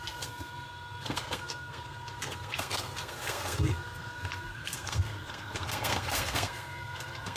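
Plastic zip-top bags crinkling and rustling, with scattered light clicks and knocks against a plastic sous vide container and its rack as bags of steak are lowered into the water bath. A louder knock comes about halfway through, over a faint steady hum.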